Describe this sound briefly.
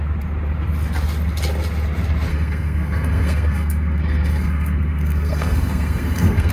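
A steady low motor hum, like an engine running, with a few light knocks over it.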